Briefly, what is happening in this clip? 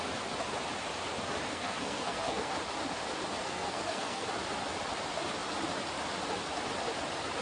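Small stream flowing steadily: an even, continuous rush of water.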